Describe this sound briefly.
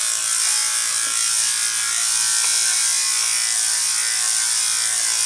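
Electric dog-grooming clipper fitted with an attachment comb, running steadily as it is pushed through a Shih Tzu's coat: a constant hum with a high, buzzing whine.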